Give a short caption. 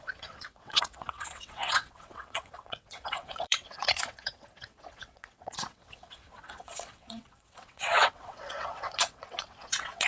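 Two people chewing and biting into pizza slices close to the microphone.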